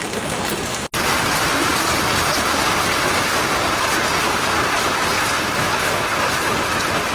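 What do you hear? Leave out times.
Batter-coated chicken pieces frying in a pan of hot oil, sizzling steadily with occasional sharp pops.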